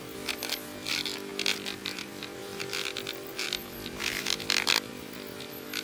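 A small engine running steadily, with short bouts of rustling noise every second or so.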